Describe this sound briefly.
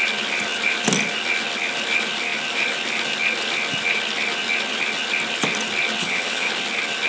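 K'NEX ball machine's plastic gear train turning under its motor with a steady, rapid clicking of gear teeth.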